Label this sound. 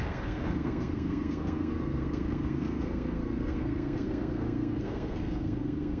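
vehicle engine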